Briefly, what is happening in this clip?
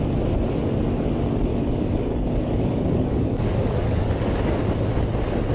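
Harley-Davidson Sportster's air-cooled V-twin running steadily at cruising speed, mixed with the rush of wind over the microphone.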